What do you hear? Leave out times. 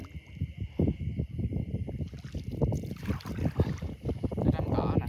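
Water swishing and splashing in a continuous, irregular rhythm as someone wades through shallow floodwater among rice-field grass.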